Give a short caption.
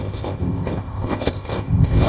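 An exercise mat being unrolled and laid out on gravel, with footsteps crunching on the stones: an irregular run of rustles and scrapes.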